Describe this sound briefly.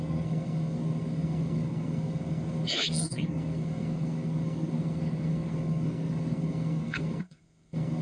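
Steady low electrical hum and background hiss.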